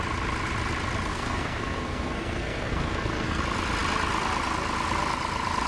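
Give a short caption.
Vintage tractor diesel engine running steadily under load while pulling a plough: a small Fordson Dexta.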